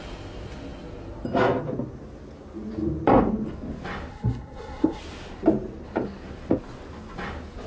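Cloth scrubbing the inside of a microwave oven: a run of short rubbing, knocking strokes, the loudest a little under three and a half seconds in, then a string of lighter strokes about every half second.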